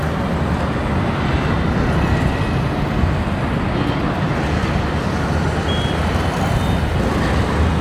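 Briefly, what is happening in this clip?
Steady road traffic noise.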